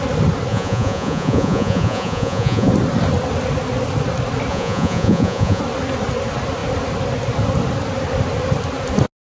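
Honeybees buzzing around the hives: a steady drone of many bees in flight, their pitch wavering as they pass the microphone. It cuts off abruptly near the end.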